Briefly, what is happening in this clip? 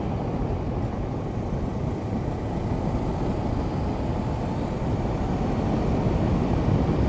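Wind rush over the microphone of a motorcycle-mounted camera, with the Honda CB500X's parallel-twin engine running underneath at a steady cruise.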